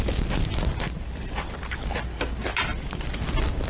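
Light table-handling sounds: crisp lettuce leaves rustling and small clicks, then a fork going into a glass bowl of sautéed spinach, with a louder knock about three and a half seconds in.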